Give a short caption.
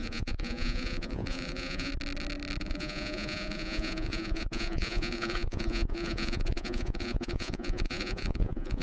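An engine running with a loud rushing noise over it; its pitch climbs slowly.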